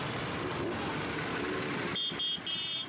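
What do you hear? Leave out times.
A long stream of motorcycles riding past at low speed, their engines running and revving, with short horn toots sounding again and again.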